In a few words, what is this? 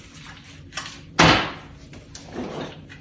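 water bottle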